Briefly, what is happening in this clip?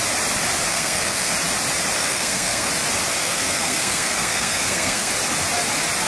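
Waterfall: a steady rush of falling water.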